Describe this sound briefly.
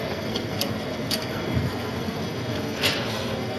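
A hand tap being worked into the stripped oil drain plug threads of an oil pan, with scattered sharp metallic clicks and clinks from the tap and its wrench over a steady background hum.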